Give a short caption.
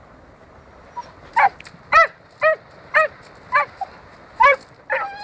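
Dog barking and whining in excited play, jumping at a driftwood log held above it. Two sharp barks come first.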